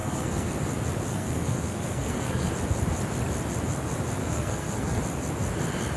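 Insects chirring: a faint, high, rapidly pulsing buzz that goes on steadily over a low rumble.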